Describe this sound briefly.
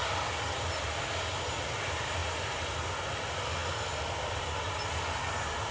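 Jet engines of an ANA Boeing 737 running at low taxi power as the airliner moves and turns on the runway. The engine noise is steady, with no build-up to takeoff thrust.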